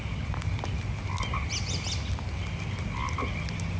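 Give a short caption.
A chorus of frogs calling.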